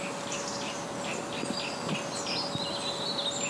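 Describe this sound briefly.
Birds chirping faintly over quiet ambience with a steady faint hum and a few knocks.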